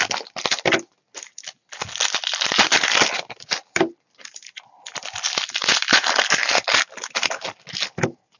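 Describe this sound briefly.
Bowman Chrome trading-card packs being torn open, their foil wrappers crinkling and crackling in four bursts with short pauses between.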